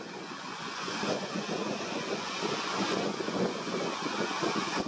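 Steady beach ambience of wind and surf: an even, unbroken hiss, with no bird calls standing out.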